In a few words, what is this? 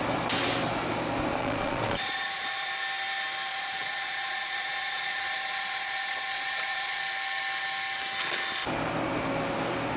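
TIG welder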